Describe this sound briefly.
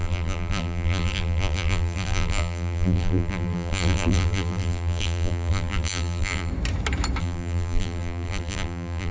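Hand tools and metal engine parts clicking and clinking at irregular intervals during engine reassembly, over a low steady hum.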